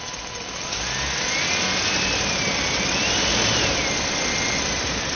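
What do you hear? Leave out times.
A motor vehicle's engine running past nearby.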